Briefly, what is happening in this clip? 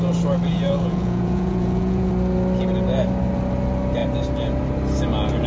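High-horsepower car engine heard from inside the cabin, pulling away and accelerating through the gears of its T-56 six-speed manual.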